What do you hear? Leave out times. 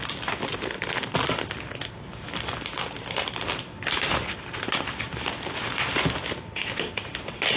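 Packaging pouches crinkling and rustling as they are handled and opened, in irregular bursts of short crackles.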